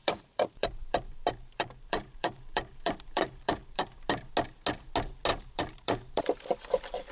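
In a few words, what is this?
knife chopping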